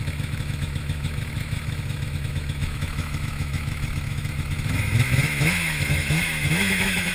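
Polaris Pro RMK snowmobile's two-stroke engine idling with a steady pulsing rumble, then revved about four and a half seconds in, its pitch rising and dipping several times as the sled is worked out of deep snow, with a hiss rising along with the revs.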